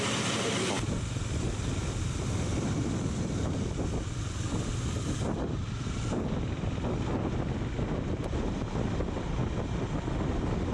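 Wind rushing over the camera microphone of a moving KTM Duke 390 motorcycle, a steady deep rush. About a second in, a cut makes it abruptly louder and deeper, as at road speed.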